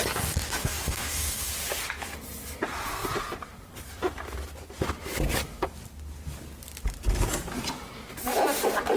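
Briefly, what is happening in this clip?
Protective wrapping rustled and pulled off a Sonos Sub Mini subwoofer, with scattered knocks and thumps as the heavy unit is handled and set down on a wooden desk.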